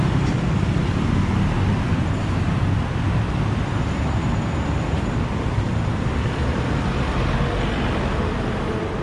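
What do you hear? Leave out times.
Street traffic: a steady, loud roar of motor vehicles.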